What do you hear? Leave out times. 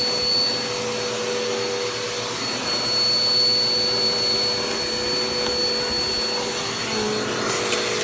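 Upright vacuum cleaner running steadily over carpet, its motor giving a high, even whine.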